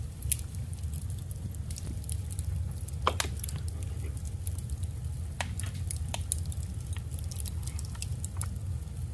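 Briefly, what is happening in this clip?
Paper and scrapbooking materials being handled at close range: scattered small taps, crinkles and rustles at an irregular pace over a steady low hum.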